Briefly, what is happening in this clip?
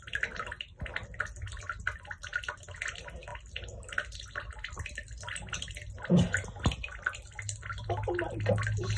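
Light, irregular splashes and drips of bathwater as a cat paws at and laps from the tub.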